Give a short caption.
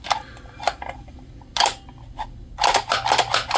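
A plastic action figure being handled: scattered light clicks from its articulated plastic flippers and joints.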